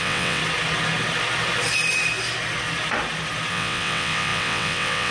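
Biro Model 55 meat band saw running with a steady hum. About one and a half seconds in there is a brief higher rasp as the blade cuts through pork, and a sharp knock about a second later.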